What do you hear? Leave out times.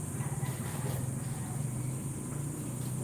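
A steady low engine hum, with a few faint clicks and knocks over it.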